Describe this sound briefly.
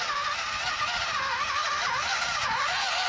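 Electric drive motor and gearbox of a radio-controlled Fendt model tractor whining steadily as it drives through a shallow puddle.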